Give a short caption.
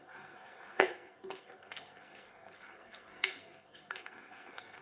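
Aluminium soda can being turned against a blade held at its base, scoring a cut around the bottom: light scraping of the metal with about five sharp clicks.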